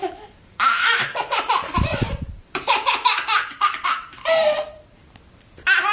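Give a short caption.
Baby laughing hard in repeated fits.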